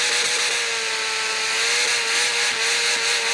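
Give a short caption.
Sport motorcycle engine held at high, steady revs during a burnout.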